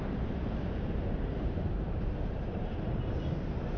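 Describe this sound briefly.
Steady, loud city road traffic, with buses and cars driving past.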